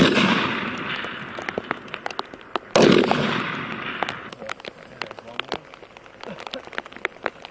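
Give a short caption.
Several M4 carbines firing semi-automatic single shots from a prone firing line during a zeroing relay.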